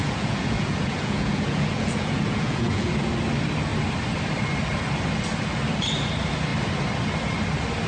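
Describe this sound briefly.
Steady low machine hum with a few faint scattered clicks.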